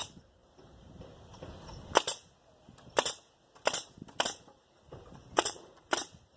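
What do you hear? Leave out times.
Pneumatic nail gun firing about eleven nails into wooden fence boards.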